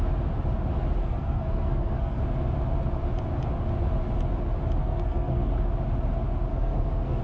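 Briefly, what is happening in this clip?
Car cruising at a steady speed, heard from inside the cabin: a constant low rumble of tyres on the road and the drivetrain, with a faint steady whine.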